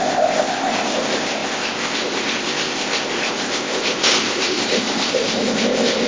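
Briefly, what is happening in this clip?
Continuous rubbing and scraping from a square frame pressed and twisted against a shirt.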